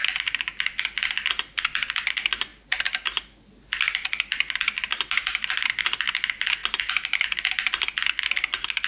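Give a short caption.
Fast typing on a MonsGeek M1 mechanical keyboard with stock Moyu Hades switches, a polycarbonate plate, foam damping and dye-sub PBT keycaps.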